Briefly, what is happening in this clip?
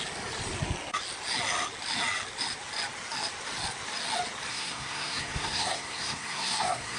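Wood being turned on a lathe: a turning tool cutting into the spinning wood, giving an irregular, rasping scrape made of many quick strokes.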